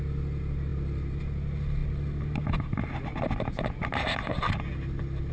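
Tour Jeep's engine running steadily as it drives a dirt trail, with a burst of rattling and knocking from about halfway through to near the end as the vehicle jolts over rough ground.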